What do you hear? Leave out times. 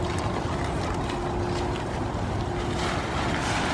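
Goats rooting through and tearing at a pile of cut leafy branches as they feed, a steady rustle of leaves.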